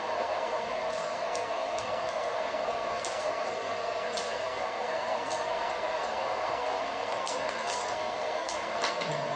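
Hair dryer blowing steadily, a constant whoosh.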